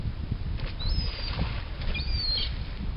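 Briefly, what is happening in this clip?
Wind rumbling on the microphone, with four short, high-pitched seabird calls over it, each gliding in pitch.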